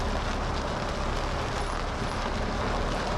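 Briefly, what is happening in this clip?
Volkswagen-powered Bugatti car driving on the road: steady engine and road rumble.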